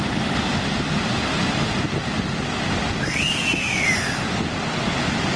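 Heavy Atlantic breakers crashing: a steady, deep rumble of surf, with wind buffeting the microphone. A single bird call rises and falls in pitch a little after three seconds in.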